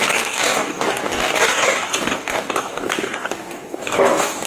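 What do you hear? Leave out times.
Clear plastic bag crinkling and crackling as it is pulled open and worked off a spool of 3D-printer filament by hand, in irregular rustles.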